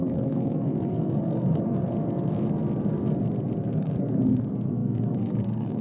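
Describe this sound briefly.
BMW 135i's turbocharged straight-six heard from inside the cabin while lapping at speed.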